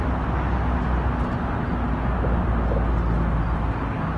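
Jet airliner's engines heard from the ground as it climbs out after takeoff: a steady low rumble.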